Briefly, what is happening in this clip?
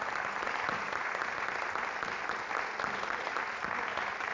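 A large indoor audience applauding steadily, many hands clapping together, with a few nearby claps standing out sharp and loud.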